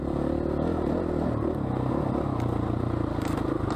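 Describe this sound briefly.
Single-cylinder four-stroke enduro motorcycle ridden along a rough forest trail, its engine note rising and falling with the throttle. The bike clatters over the bumpy ground, with a few sharp knocks.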